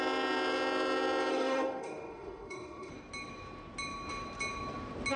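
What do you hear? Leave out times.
A diesel locomotive idling close by, a steady deep engine rumble. After a cut, an approaching diesel locomotive sounds its multi-note air horn in the grade-crossing pattern.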